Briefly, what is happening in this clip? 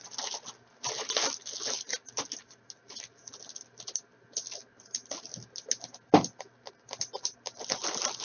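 Clear plastic bag crinkling in bursts as it is handled and pulled open by hand.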